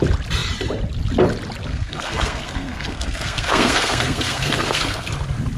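Water lapping at a small boat's hull, with a single sharp knock about one and a half seconds in. Around four seconds in, a freediver's fins kick and splash at the surface for about a second and a half as he dives beside the boat.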